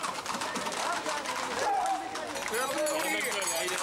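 Several people talking and calling out at once, overlapping voices of a street crowd.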